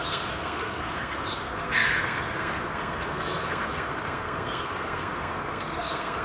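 Steady hiss of outdoor background noise with scattered short, high bird calls from several birds, and one louder, harsher bird call about one and a half seconds in.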